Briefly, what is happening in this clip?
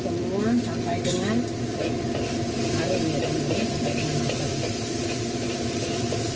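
Spice paste of blended shallots, garlic, chili and shrimp paste sizzling in a hot wok while a metal wok spatula stirs and scrapes it.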